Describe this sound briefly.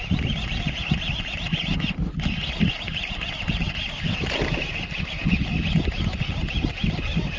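Fishing reel whirring steadily as line is reeled in to bring a lure back to the boat, over a low buffeting underneath.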